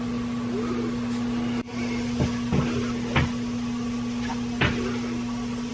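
A steady low electrical-sounding hum with a few short, light knocks, the loudest about four and a half seconds in.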